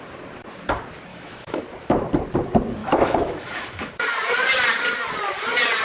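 A few hollow knocks as a hardwood stair board is handled and set against the steps. About three and a half seconds in, an electric hand planer starts cutting along a hardwood board, a loud steady whine that wavers in pitch as it shaves the wood.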